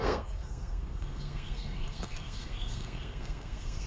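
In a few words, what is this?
bird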